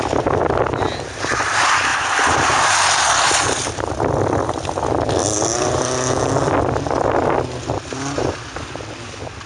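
Honda Civic coupe's four-cylinder engine revving hard as the car slides around tyre markers on concrete. Its tyres scrub with a loud rushing noise between about one and three seconds in, then the engine climbs in pitch twice in the second half.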